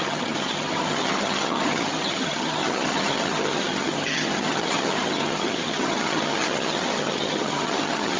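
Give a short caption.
Jump rope whirring through double unders in a steady rhythm, with a few sharp knocks standing out.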